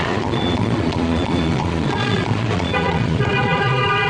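Cleaver chopping crispy roast pork on a thick wooden tree-trunk chopping block, steady knocks about three times a second, over a low hum of street traffic. About three and a half seconds in, a vehicle horn sounds and holds steady.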